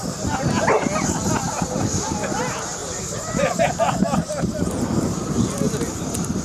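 Wind buffeting the microphone on an exposed summit, with indistinct voices of people standing around; a few short pitched calls come about half a second in and again around three and a half seconds in.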